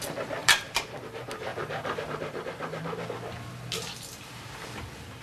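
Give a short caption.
Clothing rustles and small clicks and knocks of things being handled.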